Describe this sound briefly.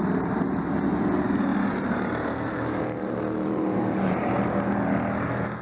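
Engines of several speedway race trucks running hard as the pack laps a dirt oval: a loud, continuous engine drone that swells and fades as the trucks pass.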